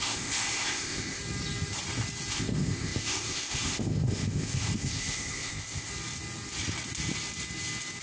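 Stick welding arc crackling and hissing steadily, with a low rumble underneath.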